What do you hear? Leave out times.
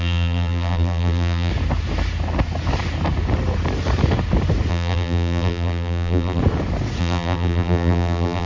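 Wind buffeting the microphone, with road noise, from a moving vehicle.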